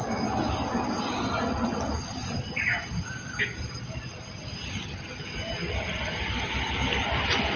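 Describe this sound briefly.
Steady high-pitched insect chorus.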